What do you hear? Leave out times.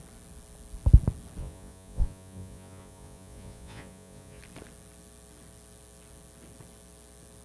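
Steady electrical mains hum through the sound system.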